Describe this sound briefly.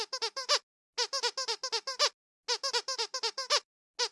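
Squeaky dog toy being squeezed.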